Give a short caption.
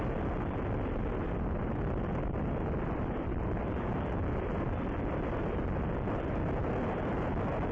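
Motorcycle riding at highway speed: loud, steady wind buffeting on the microphone of a handlebar-mounted camera, mixed with the motorcycle's running engine.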